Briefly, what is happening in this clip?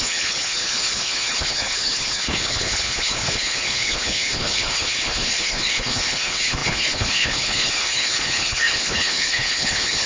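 Makita XGT GA005G 40V brushless cordless angle grinder grinding the face of a steel square tube, a steady grinding noise of the disc on the metal.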